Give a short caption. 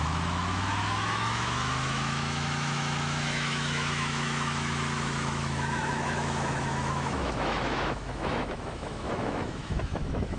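A 1995 Chevrolet K1500 pickup's engine revs up and holds high during a burnout.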